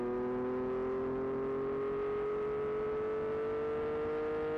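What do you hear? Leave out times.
Yamaha MT-09's inline three-cylinder engine through a Yoshimura R55 slip-on exhaust, accelerating with the pitch rising steadily.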